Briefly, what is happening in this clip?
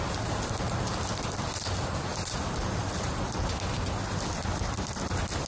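Fire crackling: a steady hiss with sharp pops scattered through it.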